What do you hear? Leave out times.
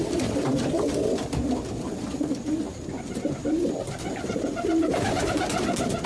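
Several domestic pigeons cooing at once in a small wooden loft, a steady overlapping run of low warbling coos.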